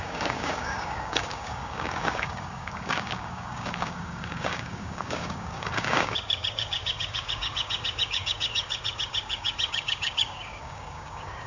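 A bird gives a rapid, even trill of about nine notes a second, lasting about four seconds from about six seconds in, after a few faint chirps. Before that, footsteps crunch on a gravel trail.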